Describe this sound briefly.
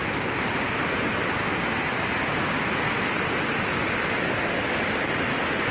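Muddy river in flash flood rushing over boulders: a loud, steady rush of torrential water.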